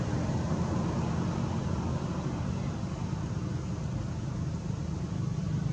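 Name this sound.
vehicle engine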